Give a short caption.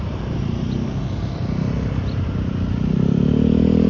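Street traffic rumbling steadily.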